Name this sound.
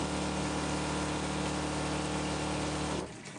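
water pump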